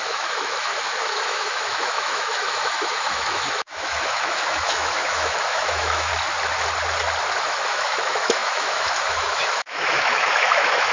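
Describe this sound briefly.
Shallow rocky river running steadily over stones.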